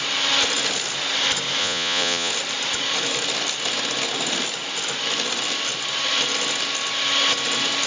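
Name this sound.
hand mixer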